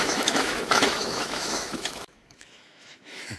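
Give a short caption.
Fat-tyre electric mountain bike rolling over a rough stone and grass track, its tyres rumbling with frequent knocks and rattles over the bumps.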